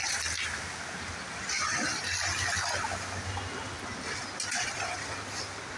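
Asian elephant splashing and scuffing in shallow muddy river water at the bank: short splashes near the start, around two seconds in, and a sharper one about four and a half seconds in.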